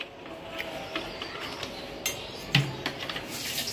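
A few scattered clinks and knocks of steel kitchen pots and utensils being handled, with a faint steady hum behind them.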